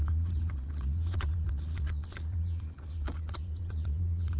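Several sharp clicks and knocks as the side cover is fitted back onto a Parkside cordless chainsaw, over a low steady rumble.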